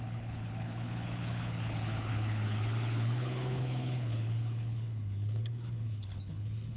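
A four-wheel drive's engine droning steadily while driving, its pitch lifting a little midway and dropping back, with a constant rush of driving noise over it.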